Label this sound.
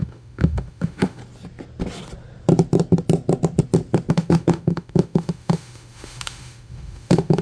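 tapping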